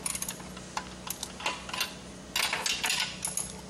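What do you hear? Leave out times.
A ratchet wrench and socket clicking in irregular short runs while the pump's mounting bolts are tightened down, with single metallic ticks in between. A faint steady low hum runs underneath.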